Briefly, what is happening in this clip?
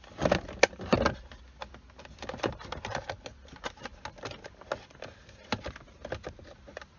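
Hands working a USB cable and plastic dashboard trim: scattered light clicks, taps and rustling.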